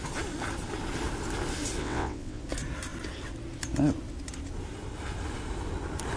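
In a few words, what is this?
blowing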